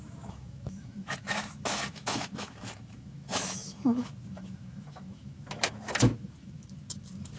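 Sparse light clicks and knocks of hand work in a truck's engine bay, with a short rustle about three and a half seconds in and a heavier thump about six seconds in.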